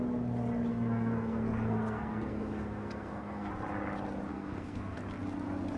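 Road traffic passing: a vehicle engine's hum slowly dropping in pitch as it goes by, over a steady wash of tyre noise.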